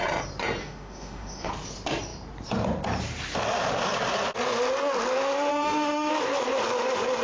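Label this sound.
blender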